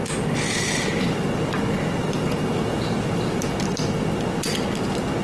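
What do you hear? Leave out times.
Small plastic Lego pieces clicking as they are pressed onto a plate and handled: a scattering of short, sharp clicks at irregular intervals.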